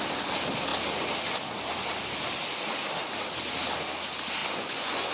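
Water rushing and spraying at the bow of a fast-moving boat: a loud, steady hiss of churning white water, with a faint low hum underneath.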